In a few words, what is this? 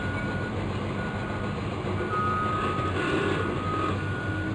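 excavator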